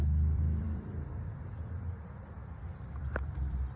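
The 2021 Honda Pilot's V6 engine idling, a steady low rumble heard from inside the vehicle, loudest in the first second. A click comes right at the start and a short tick about three and a half seconds in.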